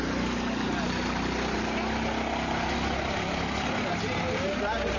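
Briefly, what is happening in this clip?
A motor vehicle engine running steadily with an even low hum, under people talking close by.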